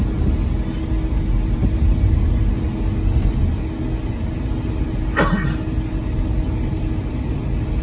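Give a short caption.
Steady low rumble of a car heard from inside the cabin, with a faint hum.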